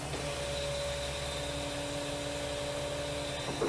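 Truck engine idling while its PTO-driven hydraulic pump whines steadily under load as the lowboy gooseneck's neck and shoring cylinder controls are worked. The whine starts just after the start and stops just before the end.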